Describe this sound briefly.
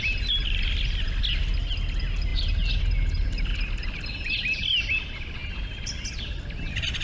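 Several small birds chirping and singing together.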